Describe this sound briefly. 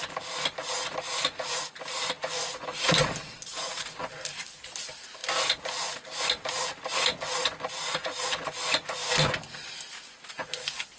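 Knife blade sawing back and forth through rope on a weighted rope-cutting wear-test rig, in quick regular strokes.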